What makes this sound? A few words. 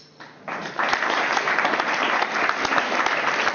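audience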